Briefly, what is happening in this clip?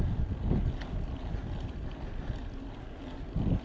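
Wind buffeting the microphone over a low, uneven rumble from a mountain bike rolling over rough trail, swelling in gusts.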